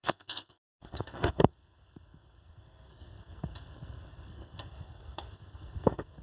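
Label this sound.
handling noise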